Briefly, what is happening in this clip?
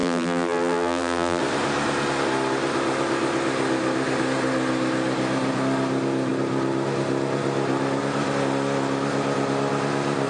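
2011 Honda CBR600RR's inline-four engine, breathing through a Two Brothers Racing aftermarket exhaust, running just after being started.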